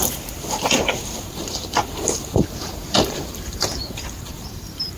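Footsteps on the grassy shore: about six short, sharp steps, irregularly spaced, each well under a second apart.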